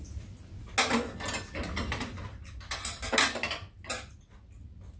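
Metal chopsticks and a spoon clinking against bowls, a frying pan and a metal tray while eating. The clatters come in scattered clusters about a second in, around three seconds, and once more near four seconds.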